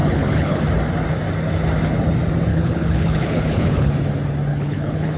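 Seaside ambience: waves washing on the shore and wind on the microphone, with a steady low hum underneath.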